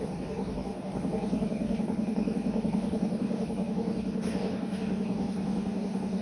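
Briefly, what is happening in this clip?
Garlic peeling machine running empty: its electric motor spins the abrasive-lined stainless-steel drum with a steady hum.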